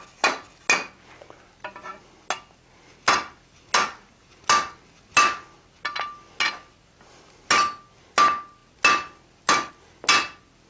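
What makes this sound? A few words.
hammer and anvil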